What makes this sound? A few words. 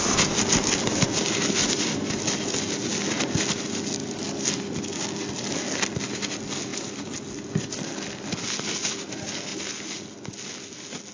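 crackling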